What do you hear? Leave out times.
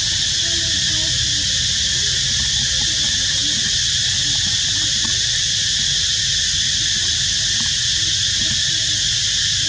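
Steady insect chorus in the forest, a continuous high-pitched shrill drone that does not break or change.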